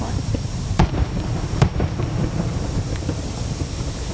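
Aerial fireworks shells bursting at a distance: two sharp bangs less than a second apart, about a second in, over a steady low rumble.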